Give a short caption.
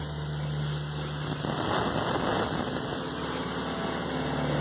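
Elgin Pelican mechanical street sweeper's engine running with a steady hum as the machine draws near.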